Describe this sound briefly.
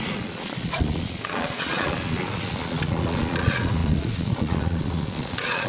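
Thick pork neck steaks sizzling on a hot gas grill as they are turned with metal tongs, with a few short clicks from the tongs.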